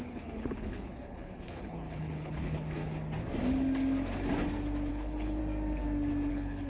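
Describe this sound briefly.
Single-deck bus engine heard from inside the saloon: a steady idling hum.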